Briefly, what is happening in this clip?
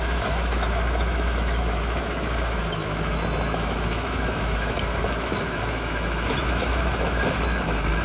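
An old four-wheel-drive jeep's engine running as the loaded vehicle drives slowly over a rough dirt track, growing louder as it comes closer.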